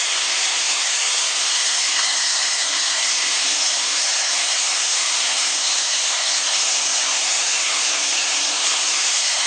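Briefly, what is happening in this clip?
Electric motor and saw chain of an old IE-5607 chain mortiser, switched on at once and running steadily while it cuts a slot into a pine board. Its pitch dips briefly a few times as the chain is fed into the wood.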